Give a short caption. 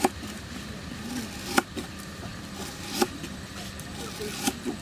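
Knife slicing through a lemongrass stalk onto a wooden chopping block.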